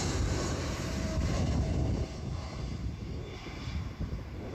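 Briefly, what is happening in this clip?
F-16 fighter jet's single turbofan engine passing low.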